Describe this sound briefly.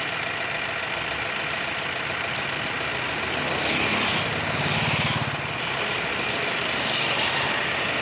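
Road traffic: a steady wash of vehicle engines passing close.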